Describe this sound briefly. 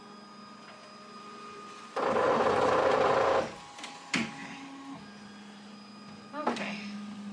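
Ricoma EM1010 ten-needle embroidery machine running a trace of the design outline.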